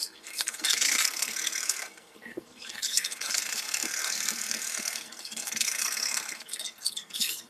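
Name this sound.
sewing machine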